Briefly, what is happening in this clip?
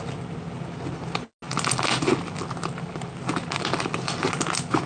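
Hands squeezing, stretching and pulling apart a lump of white fluffy slime, making irregular crinkly crackles and tearing sounds.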